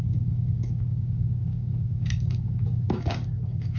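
Steady low hum under light clicks of a screwdriver and wires being handled at a contactor's terminals, with one sharp click about three seconds in.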